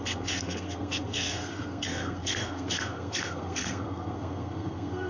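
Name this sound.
clicks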